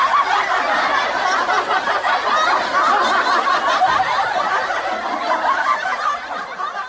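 A group of people laughing and chuckling together, many voices overlapping, fading out near the end.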